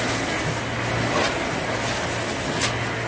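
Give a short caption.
Rotary pouch-packing machine running.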